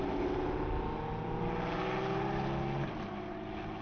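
Car engine accelerating, its note rising slowly and steadily, then easing off about three seconds in.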